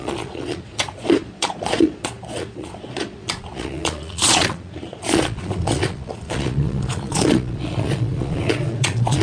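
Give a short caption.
Close-up biting and chewing of raw bitter gourd (bitter melon): many sharp, crisp crunches of the firm, ridged flesh over wet chewing.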